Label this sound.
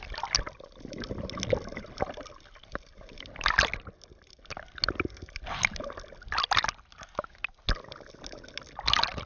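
water splashing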